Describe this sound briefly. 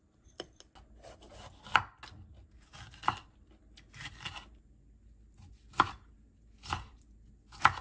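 Kitchen knife cutting vegetables on a wooden cutting board. The strokes come as scattered, irregular sharp knocks.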